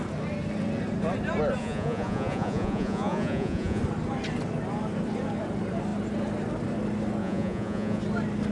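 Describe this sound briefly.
Indistinct voices of people talking around the microphone, over a steady low hum.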